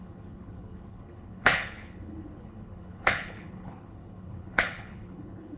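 Kitchen knife chopping through a banana onto a cutting board, three sharp knocks about a second and a half apart as the banana is cut into small rounds.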